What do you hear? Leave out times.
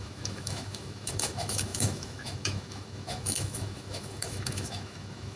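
Light clicks and taps of plastic makeup tubes and their caps being handled over clear slime in a glass dish, coming irregularly.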